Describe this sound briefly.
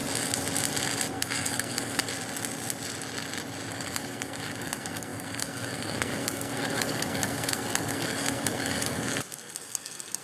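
Stick welding arc of a 7018 electrode laying a cap stringer bead on steel pipe at about 110 amps.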